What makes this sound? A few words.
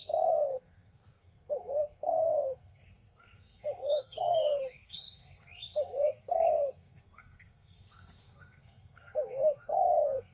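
dove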